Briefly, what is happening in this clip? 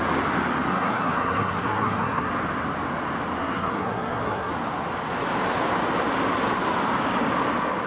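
Road traffic noise.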